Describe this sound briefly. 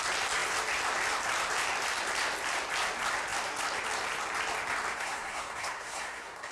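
Audience applauding.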